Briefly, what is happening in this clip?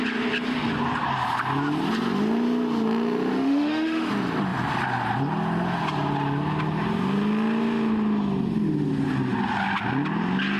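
Drift car engine revving up and falling back over and over as it slides around the track, with tyres squealing and skidding.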